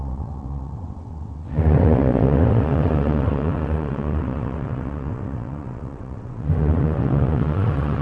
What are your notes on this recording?
Recording of the technical tunnel of the Polleur bridge : I'm not on the motorway but below, not on the bridge but inside. Reverb makes very noisy and unpleasant low-pitched explosions. It's a foretaste of hell, in particular with trucks shelling. 8:35 mn, will we survive to the truck ? This bridge is entirely made of steel and it's just about my favorite places. Let's go to die now, bombing raid hang over.